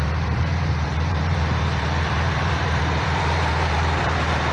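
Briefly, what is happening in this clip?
Steady low engine hum of cars idling on the street.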